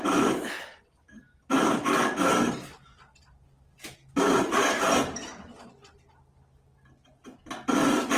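Hand file rasping over cast aluminium, smoothing the cast teeth of a skull air cleaner. It comes in four spells of strokes, each about a second long, with short pauses between.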